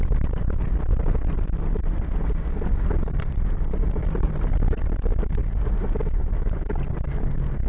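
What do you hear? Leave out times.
Off-road 4x4's engine running under load as it drives over a rough dirt track, loud and distorted, with a heavy low rumble and wind buffeting the microphone.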